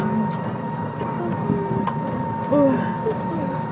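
Kiddie tractor ride running along its course: a steady high hum over a low rumble, with faint voices in the background.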